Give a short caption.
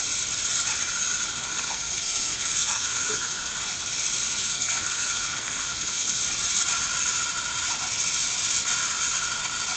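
A click and a few faint ticks.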